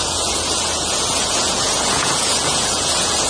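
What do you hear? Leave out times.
Steady rushing of water churned up along a cruising houseboat's hull, mixed with wind noise, over a faint low engine hum.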